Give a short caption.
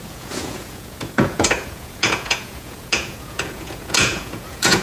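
Hand ratchet clicking in irregular short runs, with a few longer rasping stretches, as a T45 Torx bolt holding up a steering column is being undone.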